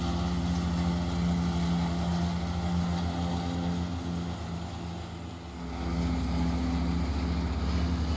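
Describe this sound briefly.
New Holland 1900 self-propelled forage harvester working in the field, its engine running steadily under load as it chops hay.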